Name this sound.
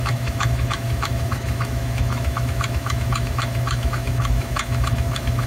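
clicks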